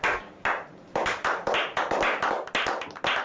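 Several people clapping hands: single slow claps at first, quickening from about a second in into faster, denser clapping.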